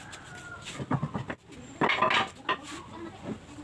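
Wooden boards being laid down one by one on a concrete floor, knocking and clattering against the floor and each other, with the loudest clatter about two seconds in.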